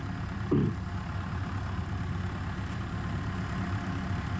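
Engine of a small tracked rice-sack carrier running steadily at idle. A short shout cuts through it about a second in.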